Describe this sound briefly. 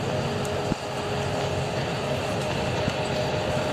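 Passenger bus running down the road, heard from inside the cabin: steady engine and road noise.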